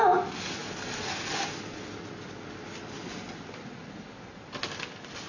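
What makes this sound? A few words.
packaging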